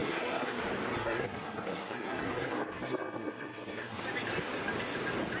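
Wind buffeting the microphone on a moving pontoon boat, over the steady drone of its motor and the rush of water along the hull.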